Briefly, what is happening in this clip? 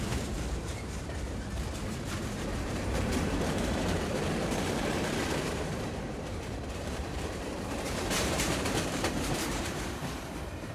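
Freight train cars rolling past at close range: wheels rumbling on the rails and clicking over the rail joints.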